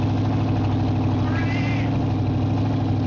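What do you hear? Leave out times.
Drag-race car engine, a box-body Chevrolet Caprice, running at a low idle under shouting crowd voices.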